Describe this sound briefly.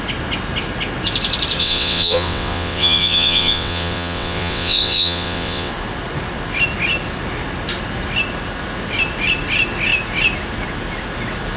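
Songbirds singing outdoors.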